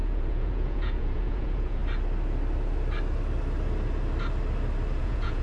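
Heavy truck's diesel engine running with a steady low rumble, while a backup alarm beeps about once a second over it.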